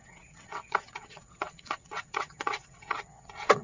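A quick, irregular run of short clicks and taps, the loudest near the end, over a steady high-pitched insect drone.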